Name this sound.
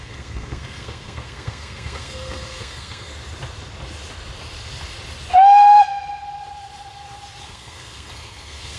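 steam locomotive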